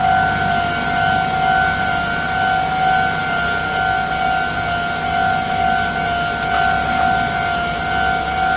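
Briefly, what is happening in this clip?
Railway level-crossing warning bell ringing in a steady, evenly repeating two-tone ding.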